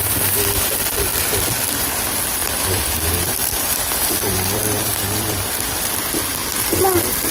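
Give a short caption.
Angus chuck steaks, onions, zucchini and jalapeños sizzling on a flat-top griddle: a steady, faint hiss that slowly dies down, with a couple of sharp clicks from metal tongs.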